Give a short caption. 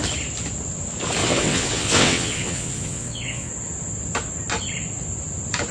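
Irregular dry rustling and scraping of oil palm fronds as a long-pole egrek sickle works among them, over a steady high-pitched insect drone.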